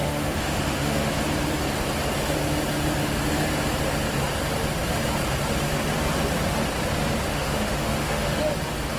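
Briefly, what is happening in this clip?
Porsche Carrera GT's V10 engine idling steadily.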